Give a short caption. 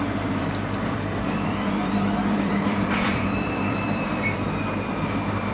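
Indesit front-loading washing machine's drum motor whining as the drum speeds up for an interim spin.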